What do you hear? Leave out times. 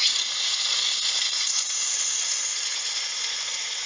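Air plasma cutter (Razorcut 45CNC on a CNC plasma table) cutting steel plate.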